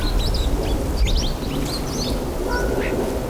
Suchy Las, road surrounding the landfill site - sparrow meeting
came across a bush with hundreds of sparrows seating and chirpping away on it. they moment they noticed me they went silent. only a few squeaks where to hear and gurgle of ravens reverberated in the forest.
3 February, ~15:00